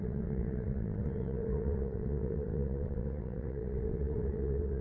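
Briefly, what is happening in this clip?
A steady, low engine drone with an even hum running throughout.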